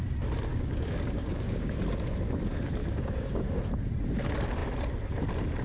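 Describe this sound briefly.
Wind buffeting an action camera's microphone on a fast downhill mountain-bike run, over tyre noise on dirt and the bike rattling. Scattered knocks come from bumps and landings.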